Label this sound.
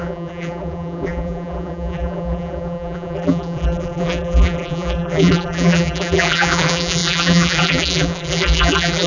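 water tap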